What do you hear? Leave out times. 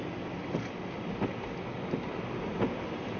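Car cabin noise while driving on a wet road: a steady engine and tyre rumble.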